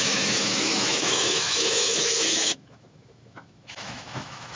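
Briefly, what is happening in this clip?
Sponge scrubbing a ceramic washbasin.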